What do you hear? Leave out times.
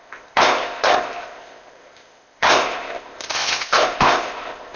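A 16-shot consumer fireworks cake, Exclusive Fireworks' Cosmic Asteroids Blitz, firing shot after shot.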